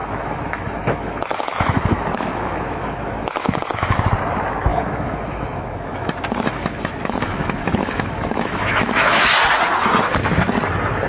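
Gunfire in rapid, irregular bursts: many sharp shots close together throughout, with a louder rushing noise swelling and fading about eight and a half to nine and a half seconds in.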